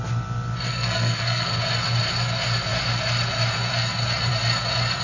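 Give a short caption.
Bridgeport milling machine in a machine shop.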